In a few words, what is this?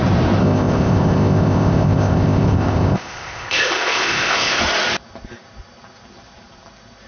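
car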